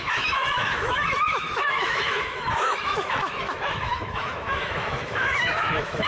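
Human laughter, going on and off throughout.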